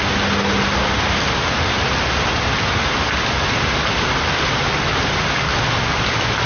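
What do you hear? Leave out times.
Steady rainfall, an even hiss of many drops that holds at one level without letup.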